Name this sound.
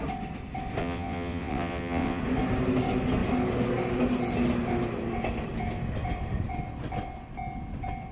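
level crossing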